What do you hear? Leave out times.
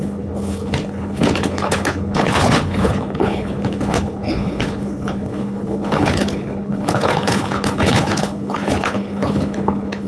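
Clear plastic bag crinkling and crackling in irregular bursts as a cat shifts inside it and paws at a plastic back-scratcher. A steady low hum runs underneath.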